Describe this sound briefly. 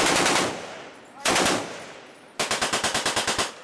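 Browning BAR M1918 automatic rifle firing .30-06 on full auto in four short bursts.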